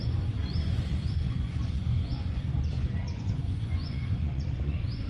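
A bird calling over and over with a short high chirp, about once or twice a second, over a steady low rumble.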